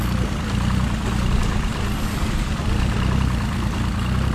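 A boat's engine idling, a steady low hum, with a constant hiss of wind and water over it.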